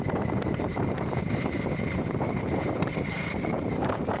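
A vehicle engine running steadily, with wind rushing over the microphone as it moves.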